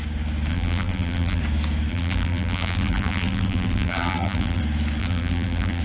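Steady low machine hum, with faint crackling and rustling as a resin-wet fiberglass patch is rolled onto a plastic-wrapped pipe packer.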